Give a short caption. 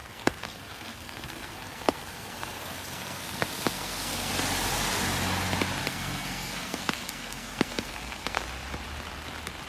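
Steady rain falling.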